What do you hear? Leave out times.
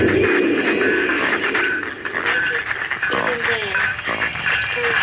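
Sound collage.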